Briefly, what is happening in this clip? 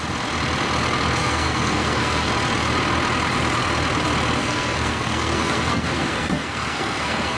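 Tractor engines running steadily while ploughing, the engine note shifting at several points.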